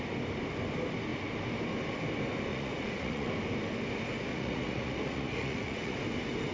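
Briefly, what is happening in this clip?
Seoul Subway Line 9 electric train running at speed, heard from inside the passenger car: a steady, even rumble of wheels on rail and air noise, with a thin high steady whine over it.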